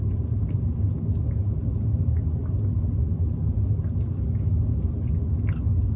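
A person gulping soda from a plastic bottle: faint swallows and small mouth and bottle clicks scattered through, over a steady low hum.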